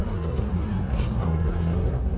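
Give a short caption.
Steady low wind rumble buffeting the microphone, mixed with tyre noise on a tarmac lane, from a moving bike.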